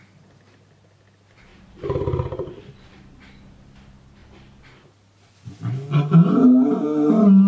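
Adult male lion roaring: a short, rough call about two seconds in, then a long, loud roar from near the six-second mark that rises and falls in pitch and carries on past the end.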